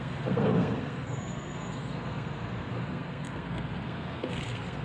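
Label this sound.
background noise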